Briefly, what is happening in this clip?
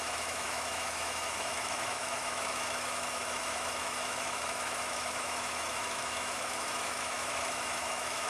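A 16mm film projector running: a steady, unchanging mechanical running noise with a few constant hums.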